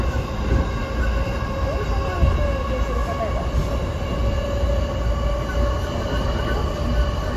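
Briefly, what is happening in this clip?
209 series 500-subseries electric commuter train heard from inside the car while running: a steady rumble of wheels on rail under the whine of the traction motors.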